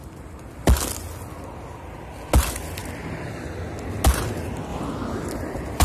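Sledgehammer striking a rebar-reinforced concrete slab: four heavy blows evenly spaced about every second and three-quarters, the concrete cracking and breaking apart under them.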